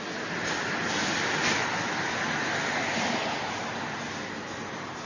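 A steady rushing noise that cuts in suddenly just after the start and holds even throughout.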